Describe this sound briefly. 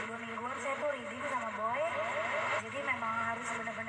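Speech: a woman talking into a handheld microphone through a PA, heard as a phone-recorded live stream with other voices underneath.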